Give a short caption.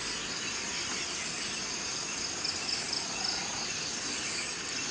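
Insects calling in a steady, high-pitched drone.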